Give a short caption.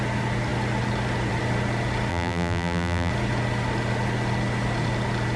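Steady low hum with faint higher tones over a light hiss: room tone, unchanging throughout.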